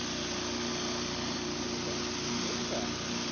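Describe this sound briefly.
Pressure washer engine running steadily with a hum, under the hiss of high-pressure water from a 16-inch Whisper Wash surface cleaner spinning over concrete.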